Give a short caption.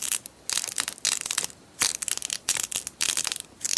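Slime and soft clay being squeezed and kneaded by hand, giving rapid crisp crackles and pops.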